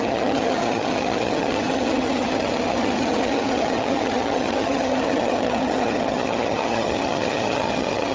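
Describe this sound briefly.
Long freight train of covered hopper wagons rolling past close by: a steady, loud wheel-on-rail rumble with faint wavering high-pitched wheel tones.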